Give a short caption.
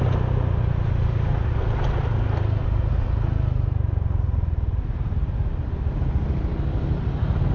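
Motorbike engine running during a ride, with steady wind and road rumble and the engine note shifting now and then.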